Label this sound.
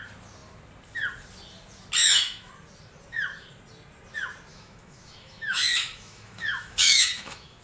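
parrot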